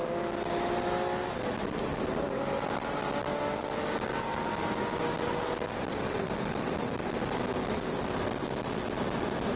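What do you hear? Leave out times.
Ferrari Testarossa's flat-twelve engine with a Fuchs aftermarket exhaust, heard from inside the cabin while driving.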